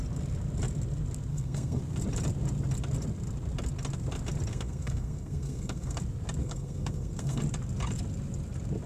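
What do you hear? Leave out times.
Car driving on a gravel dirt road, heard from inside the cabin: a steady low rumble of tyres and engine with scattered sharp clicks.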